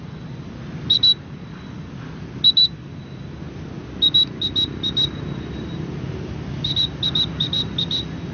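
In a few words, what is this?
whistle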